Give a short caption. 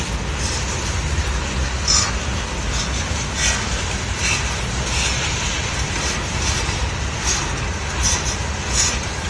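Freight cars of a Norfolk Southern train rolling past: a steady low rumble with the wheels clicking over rail joints and faint wheel squeal.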